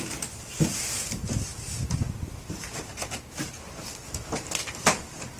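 Scattered knocks and clicks from hands-on work on a wooden cat wheel, the sharpest about half a second in and another about four and a half seconds in.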